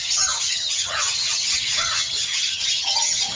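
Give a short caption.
Many caged birds calling at once: a string of short squawks and squeals that slide up and down in pitch, over a dense, unbroken high chirping.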